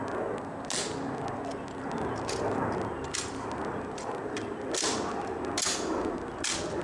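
Rifle inspection by the Tomb guard: sharp, crisp snaps as the M14 rifle is slapped and handled between the two soldiers. Five cracks come at uneven intervals, most of them in the second half.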